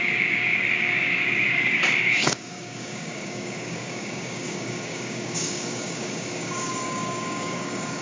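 Automatic tunnel car wash heard from inside the car: a loud hiss of water spraying onto the car cuts off suddenly about two and a half seconds in, leaving the steady running noise of the wash machinery. A thin steady tone comes in for a couple of seconds near the end, and a short hiss follows.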